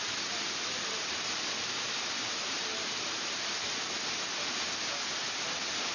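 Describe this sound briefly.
Steady rushing hiss of a tall waterfall plunging into its pool.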